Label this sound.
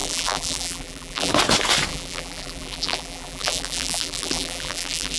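cat scratching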